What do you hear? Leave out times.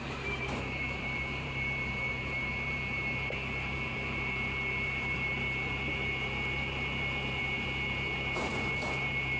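Hartnett 13 hp petrol log saw running, its engine humming and its large circular blade whining steadily at high pitch.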